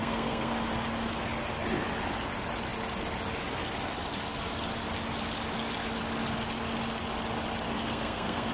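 Water pouring steadily from a pool's spout fountain and splashing into the pool, over a steady low hum.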